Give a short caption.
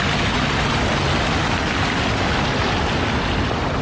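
Steady rush of creek water spilling over a low dam of concrete stepping stones.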